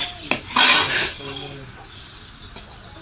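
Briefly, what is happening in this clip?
Steel ladle scraping and knocking against a small steel tumbler as fried dry fish is tipped into it.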